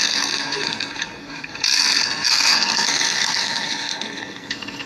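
Plastic toy dump truck loaded with rocks being pushed over loose gravel: a rattling, grinding scrape of its wheels and the stones, loudest about two seconds in, then fading.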